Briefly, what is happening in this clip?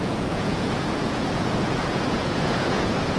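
Small ocean waves breaking and lapping up the sand among rocks at the water's edge.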